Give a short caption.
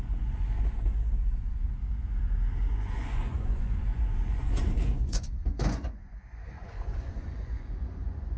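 Cars passing close by on a highway over a steady low rumble.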